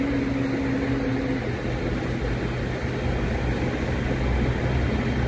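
A person humming a tune, a few held notes that stop just under one and a half seconds in, over a steady low rumble that carries on afterwards.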